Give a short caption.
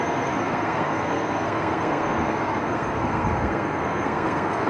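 Steady rush of the Tennessee River's flowing water, with a thin high steady tone running over it.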